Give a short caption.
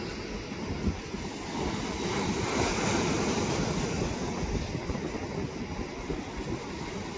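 Heavy storm surf breaking and churning: a loud, continuous low rush that swells and eases as the waves come in.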